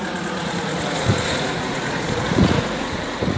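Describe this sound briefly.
A motor vehicle passing along the street.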